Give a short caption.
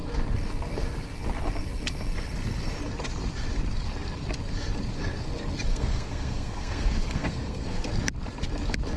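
Mountain bike rolling fast over a dirt trail: steady rumble of tyres and wind buffeting the microphone, with scattered sharp clicks and knocks from the bike over bumps.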